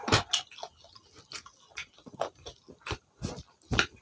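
People chewing mouthfuls of rice and chicken curry with their mouths open: irregular short smacks and clicks, a few a second.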